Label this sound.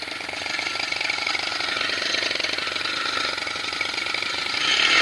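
background noise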